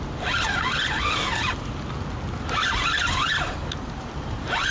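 Spinning fishing reel whirring in three bursts of about a second each, rising and falling in pitch, under the heavy load of a large alligator gar on the line.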